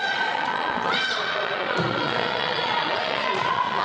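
Game sound of an indoor volleyball match: players' and spectators' voices echoing in a large gym, with the thud of ball contacts. The sound briefly drops out just after the start.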